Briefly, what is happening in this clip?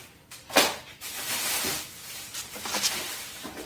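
A kitten's claws scratching and tapping on a plastic shelf as it paws at it and climbs in: scattered scrapes and knocks.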